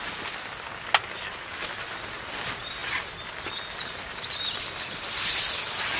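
Birds chirping outdoors, a quick run of short sweeping calls that gets busy in the second half, over a steady hiss of outdoor background noise. A single sharp click sounds about half a second in.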